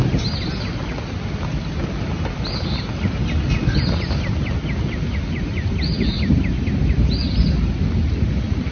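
Low rumble of distant rolling thunder from a thunderstorm, with short high chirps about once a second. Near the middle a northern cardinal sings a quick run of downslurred whistled notes, about five a second.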